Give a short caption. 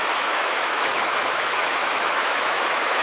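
Stream water rushing steadily over a shallow riffle, an even hiss with no breaks.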